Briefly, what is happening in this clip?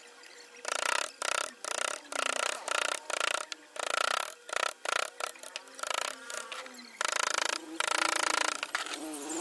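Claw hammer tapping a carving chisel into a wooden panel, an irregular run of sharp knocks, with the chisel scraping as it cuts the wood between blows.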